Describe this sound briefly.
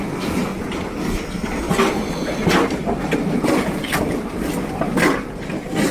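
Murrah buffaloes feeding at round concrete troughs: about ten irregular sharp knocks and clatters over a rustling background.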